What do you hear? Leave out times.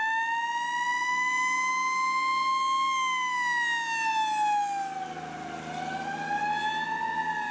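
Siren of a 1989 Hahn fire engine running hot.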